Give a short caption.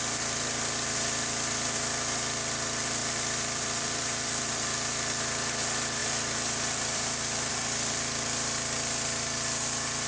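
Troy-Bilt 2700 PSI gas pressure washer running, its high-pressure water jet hissing against concrete.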